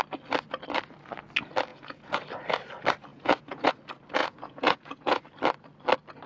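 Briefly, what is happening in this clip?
Close-miked eating.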